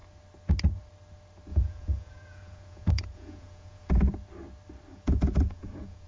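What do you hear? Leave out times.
Computer keyboard keystrokes and mouse clicks picked up close to the microphone: about a dozen separate, irregular knocks, each with a low thump, over a faint steady hum.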